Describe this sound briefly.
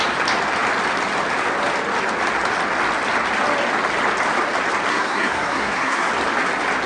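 Large audience applauding steadily.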